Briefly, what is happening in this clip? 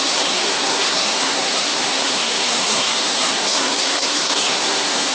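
Forest ambience: a steady, even rushing hiss with faint, high bird chirps scattered through it now and then.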